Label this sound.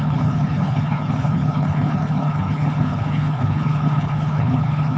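machine hum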